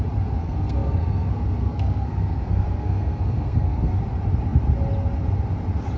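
JR Shikoku 2700 series diesel multiple unit standing at the platform with its engines idling, a steady low rumble. Near the end a thin high whistle sounds for about a second, falling slightly in pitch.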